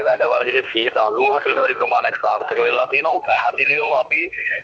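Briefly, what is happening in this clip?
A man speaking Sinhala over a telephone line, his voice thin and band-limited.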